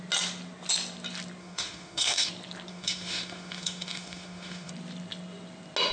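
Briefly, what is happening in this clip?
Metal ladle stirring and scraping rice in a metal pan: a run of short scrapes and clinks.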